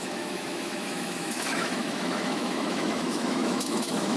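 CC 201 diesel-electric locomotive's engine running with a steady mechanical drone as the train creeps slowly past, growing a little louder as it comes close.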